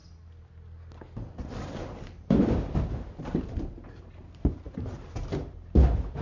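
Clutter being shifted by hand in a bare brick-and-wood stable: rustling with a string of knocks and thuds, the heaviest thumps about two and six seconds in.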